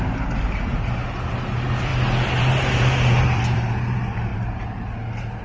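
Road vehicle engine running with road noise, swelling about two and a half seconds in and easing off near the end.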